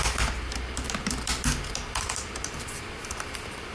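Typing on a computer keyboard: a quick run of keystrokes in the first two seconds, then sparser, fainter clicks.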